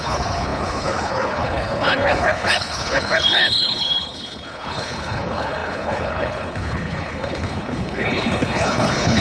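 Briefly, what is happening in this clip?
Basketballs bouncing on a hardwood gym floor during play, with players' voices and shoe squeaks echoing in the large hall.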